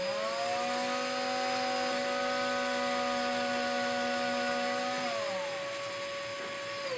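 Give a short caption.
Electric palm sander switched on and running with a steady whine as it sands a chamfer onto a wooden corner against a clamped guide.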